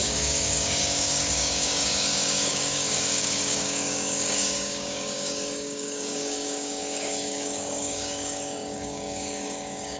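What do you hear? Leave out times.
A self-service car wash machine's foam gun spraying foam onto a van: a steady hiss of spray over the even hum of the machine's pump.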